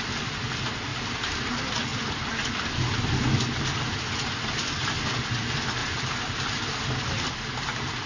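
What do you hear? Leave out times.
Hailstorm: hailstones and rain falling steadily on a garden lawn and shrubs, a dense hiss dotted with many sharp clicks of individual stones striking.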